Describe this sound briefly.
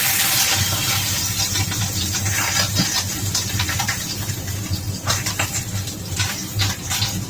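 Pork cheek sizzling in a covered wok, a steady hiss full of small crackling pops.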